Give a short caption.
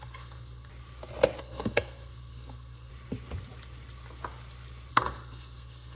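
Turkey bacon strips frying in a nonstick pan with a faint, steady sizzle over a low hum. Scattered sharp clicks and knocks of jars and packages being handled on the counter.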